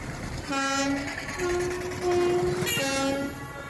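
Horn blasts: a short loud blast about a second in, a softer, longer tone of a different pitch after it, then another short loud blast near three seconds in. A steady low road rumble runs underneath from the car driving on a dirt road.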